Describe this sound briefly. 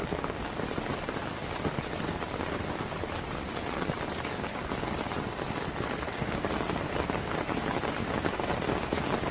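Steady rain falling on a wet paved lane and the roadside greenery, an even rush of sound without breaks or changes.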